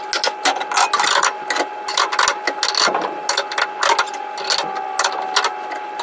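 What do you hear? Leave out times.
Steel dado blades, chippers and spacers being slid onto a table saw arbor: irregular metallic clicks and clinks as each piece goes on and seats. A faint steady hum runs underneath.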